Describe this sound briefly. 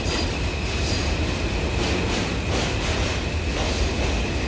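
R160 subway trains running through an elevated station.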